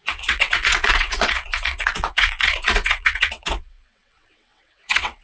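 Computer keyboard typing: a fast run of keystrokes lasting about three and a half seconds, then a pause and two short clusters of keystrokes near the end.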